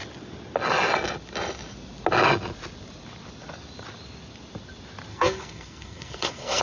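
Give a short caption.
Broad kitchen knife slicing small red onions on a plastic cutting board: a handful of irregular chops, the blade knocking sharply on the board, with short scraping cuts between.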